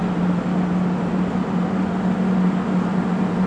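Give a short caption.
Vehicle engine running with tyres rolling over a gravel dirt road, heard from inside the vehicle.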